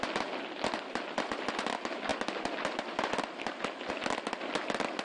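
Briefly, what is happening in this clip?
Fireworks display: aerial shells bursting in a dense, rapid stream of cracks and bangs.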